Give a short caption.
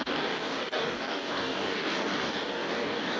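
Textile machinery running: a frame with rows of bobbins and spindles gives a loud, steady, dense whirring clatter.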